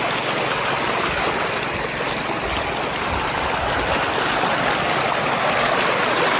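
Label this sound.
stream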